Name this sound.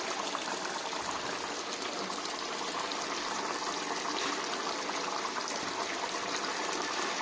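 simmering pot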